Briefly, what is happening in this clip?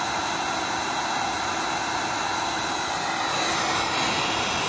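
Electric heat gun blowing hot air onto a shrink tube over a robotic lawnmower's signal cable splice, to seal it.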